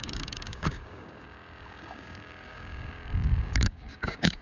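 Close handling noise: rustling and rubbing near the microphone, then a low bump and two sharp knocks about three and a half seconds in.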